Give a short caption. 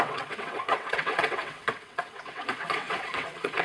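A Bernese mountain dog splashing and stamping about in the water of a plastic paddling pool, making a rapid, irregular run of splashes.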